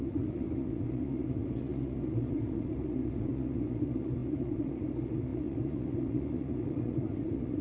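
Airliner passenger-cabin noise picked up by a phone: the engines and airflow make a steady, even low drone.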